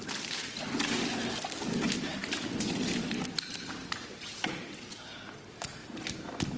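Dull thumps and rumbling from a water-filled aquarium on a wheeled platform being shoved across a wet concrete floor. The thumps come about once a second and weaken in the second half, with scattered sharp clicks.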